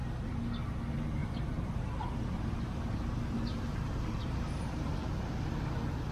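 Nissan car engine idling steadily under the open bonnet, a low even rumble.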